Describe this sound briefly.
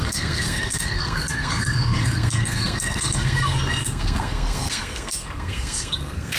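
Irregular metallic clicks and ticks from pliers working the header-plate tabs along a radiator tank, over a low background rumble.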